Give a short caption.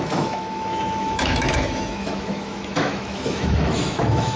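Niigata 100-ton injection moulding machine running.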